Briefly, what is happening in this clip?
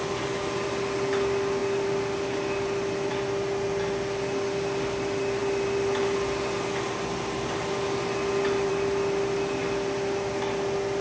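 Océ Arizona UV flatbed printer running as it prints, a steady machine whir with a strong constant hum tone.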